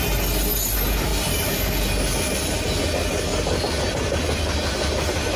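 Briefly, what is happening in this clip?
Coal train rolling past at speed.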